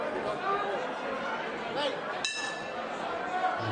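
Boxing-night crowd chattering and shouting in a large reverberant hall, with one sharp metallic ring a little past halfway through.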